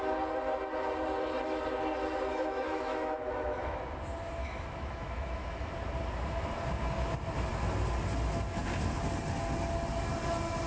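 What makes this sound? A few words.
freight train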